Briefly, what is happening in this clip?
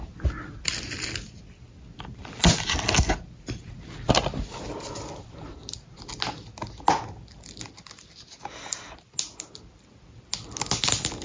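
A plastic DVD case being handled and slid out of its cardboard slipcover, with scattered knocks and clicks.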